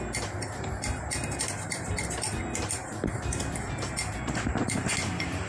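Light glassy ticks and taps, about three a second, with one sharper knock a little past the middle: a glass tumbler knocking against a glass blender jar as powdered chocolate malt drink is shaken out of it.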